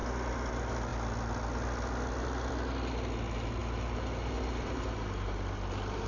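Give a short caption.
A bulldozer's heavy diesel engine running steadily while working.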